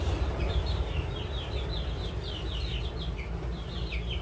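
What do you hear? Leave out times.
Birds chirping over and over in quick short calls.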